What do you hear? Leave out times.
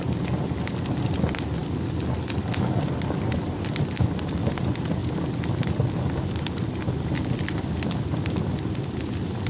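Wood fire crackling: irregular sharp pops and snaps over a steady low rumble of the flames.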